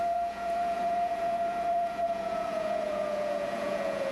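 Air-raid siren holding one steady wailing tone, then slowly winding down in pitch over the last couple of seconds: a civil-defence warning of incoming Scud missiles.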